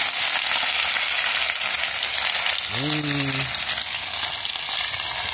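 Floured cocoroca fish pieces sizzling and crackling in hot oil in a pan, with an even, steady frying hiss. A short hum of a voice cuts in about two and a half seconds in.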